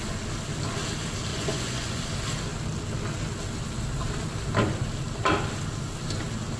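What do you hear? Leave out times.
Vegetables and chicken sizzling steadily in a hot wok while a wooden spatula stirs and scrapes them.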